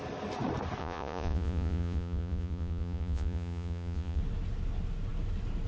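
City bus heard from inside the cabin while riding: a steady low rumble of engine and road noise. It starts abruptly after about a second and a half of street noise.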